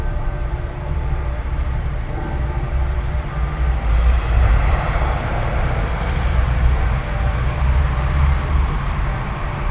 all the mornings of the ... - aug 4 2013 sunday 08:56